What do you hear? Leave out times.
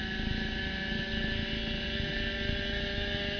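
Spec Racer Ford race car's engine at full throttle.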